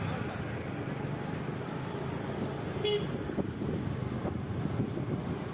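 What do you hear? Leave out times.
Busy street traffic heard from a moving two-wheeler: a steady mix of engine and road noise from scooters and auto-rickshaws.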